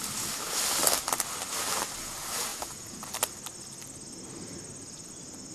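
Footsteps crunching and crackling through dry undergrowth over the first three and a half seconds or so, then stopping. A steady high-pitched insect drone runs underneath throughout.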